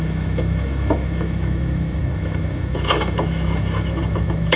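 A rubber catch-can hose being handled and pressed into place in an engine bay: faint rubbing and light knocks, with a short sharp click about three seconds in and a louder one near the end, over a steady low hum.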